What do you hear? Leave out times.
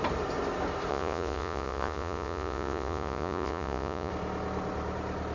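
Engine of a portable sawmill running steadily.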